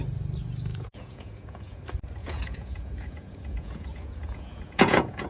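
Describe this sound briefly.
Cooking utensils knocking and scraping against pots, chopsticks in a clay pot and a metal ladle in a steel soup pot, in scattered clinks. A few sharp knocks stand out.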